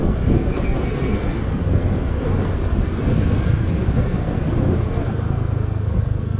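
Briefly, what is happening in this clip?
Motorcycle riding through city traffic: steady low engine and road rumble with wind on the microphone and other vehicles passing.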